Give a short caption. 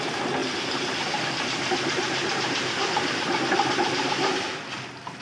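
Automatic chain-link fencing machine running a weaving cycle.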